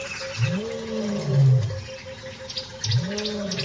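Lion roaring: two long, low calls that rise and then fall in pitch, a couple of seconds apart, with faint bird chirps over them.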